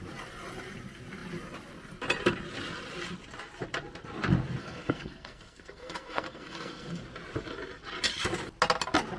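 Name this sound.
knocks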